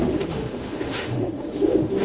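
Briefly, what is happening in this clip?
Domestic pigeons cooing, a low warbling that goes on throughout.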